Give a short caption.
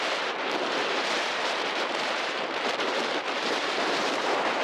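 Heavy wind noise on the microphone: a loud, dense rushing that swells and ebbs in gusts.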